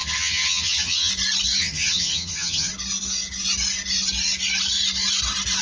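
Kitchen knife blade stroked rapidly back and forth on a water stone: a continuous gritty rasping made of quick repeated strokes, as the edge is ground to raise a burr.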